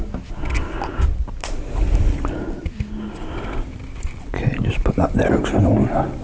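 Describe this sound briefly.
A man whispering under his breath.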